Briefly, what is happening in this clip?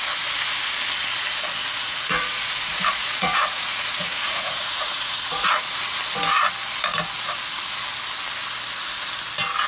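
Leeks, garbanzo beans and canned salmon sizzling as they fry in a cast iron skillet.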